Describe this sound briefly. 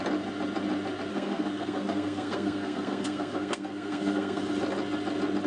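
Drill press motor running steadily with a small twist bit, drilling into a broken-off screw stub in a Bakelite meter terminal block.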